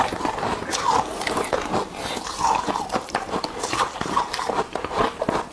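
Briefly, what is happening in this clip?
Close-miked crunching and chewing of ice, two eaters' tracks layered together as a dense, irregular crackle.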